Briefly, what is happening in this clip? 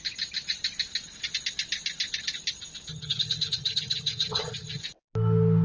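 Night insects chirping in rapid, rhythmic pulses over a steady high trill.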